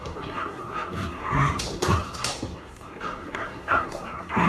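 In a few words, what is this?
dog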